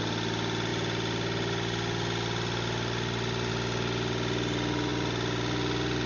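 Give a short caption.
Kioti CK3510 compact tractor's three-cylinder diesel engine running steadily at low revs.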